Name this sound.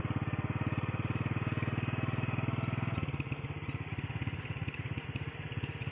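engine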